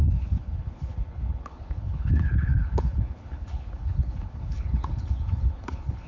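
Tennis rally on a hard court: about six sharp racket-on-ball pops a second or so apart, with quick footsteps and a loud, uneven low rumble underneath.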